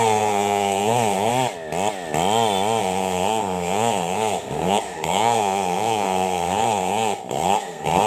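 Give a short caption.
Stihl two-stroke chainsaw ripping lengthwise along a coconut log, its engine pitch wavering up and down as the chain loads and frees in the wood.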